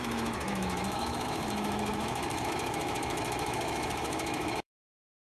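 Bell & Howell 456a 8mm film projector running, its film mechanism making a fast, even clatter. The sound cuts off abruptly a little after four and a half seconds in.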